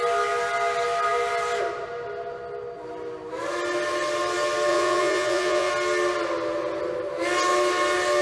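Steam locomotive whistle blowing a long chord of several tones over a hiss of steam. The chord sags about one and a half seconds in, comes back strong about a second and a half later, shifts down again past the middle, and swells louder and hissier near the end.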